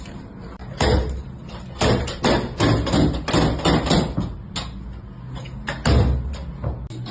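Rubber mallet striking carpet laid on the floor, bedding it down. A string of about a dozen sharp blows comes at an uneven pace, fastest around one and a half to three and a half seconds in at roughly three a second, with a single heavy blow about five and a half seconds in.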